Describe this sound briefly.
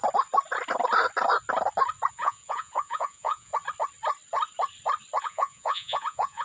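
White-breasted waterhens calling: a long, fast run of repeated clucking, croaking notes.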